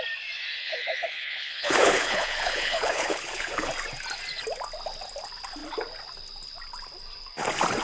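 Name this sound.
water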